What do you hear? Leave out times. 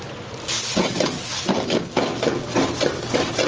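Crab fried rice being stir-fried in a pan, with sizzling.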